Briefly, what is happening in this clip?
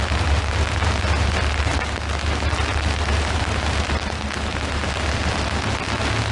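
Rain falling.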